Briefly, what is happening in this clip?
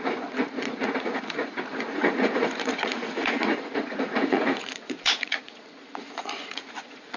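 Fingers handling a small plastic battery box: scratching, rustling and small clicks.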